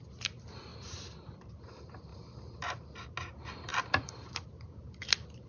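A pen writing on a paper sheet in a few short scratchy strokes, with the paper sliding and being handled on a board and a few sharp clicks; all faint.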